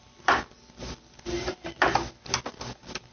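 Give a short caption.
Plastic parts of a PAW Patrol toy fire truck clicking, tapping and rattling as they are handled.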